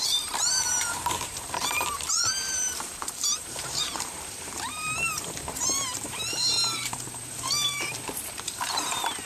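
31-day-old Savannah kittens mewing: a dozen or so short, high calls, each rising and then falling in pitch, with a brief rustling noise near the end.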